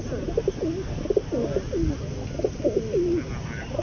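Feral pigeons cooing: a steady run of low, wavering coos one after another, with a short pause shortly before the end and then a few more.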